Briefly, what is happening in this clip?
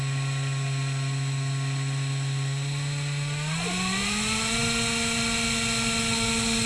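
Electric motor and propeller of a Skywalker 1900mm RC plane droning steadily in flight.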